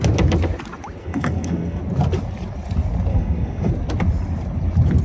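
Small fishing boat on the water: a steady low rumble with scattered light knocks and clicks.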